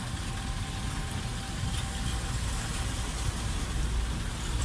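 Dump truck's diesel engine running steadily while its raised tipper bed lowers, a low rumble that grows stronger near the end.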